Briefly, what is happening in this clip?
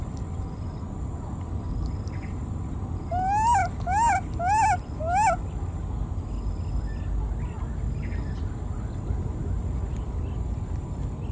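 Baby macaques crying.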